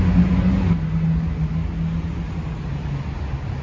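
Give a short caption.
Steady road traffic on a wet multi-lane avenue: cars passing with continuous road noise.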